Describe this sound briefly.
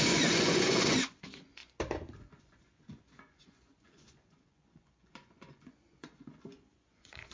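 Power drill turning a step bit through the thin metal lid of a paint can, boring a hole.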